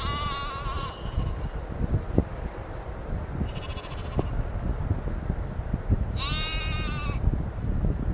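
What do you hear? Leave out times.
Sheep bleating.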